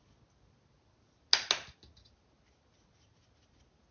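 Two sharp taps in quick succession, about one and a half seconds in, from craft supplies being handled on a tabletop. Faint room tone otherwise.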